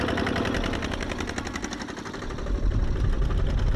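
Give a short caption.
Single-cylinder diesel engine of a two-wheel walking tractor running steadily under load, hauling a loaded trailer, with fast, even firing pulses.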